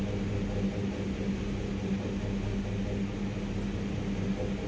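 Steady low hum with an even hiss of moving air from a ceiling fan running.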